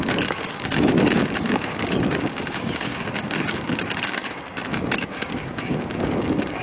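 Kick bike rolling along an asphalt bike path: a steady rolling rumble from the wheels, with small rattling clicks and wind rumbling on the microphone in swells.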